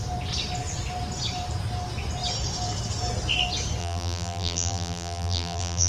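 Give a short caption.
Outdoor ambience of many short bird chirps scattered throughout, over a steady low rumble and a faint constant tone.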